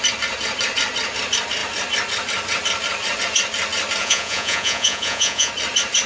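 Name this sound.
robot motor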